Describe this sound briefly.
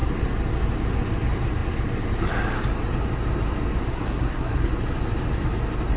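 Renault Megane 3's 1.6 K4M four-cylinder petrol engine idling steadily on LPG, heard from inside the cabin. At idle on gas this engine throws a misfire in cylinder 4 and runs rough, a fault that new spark plugs and ignition coils have not cured.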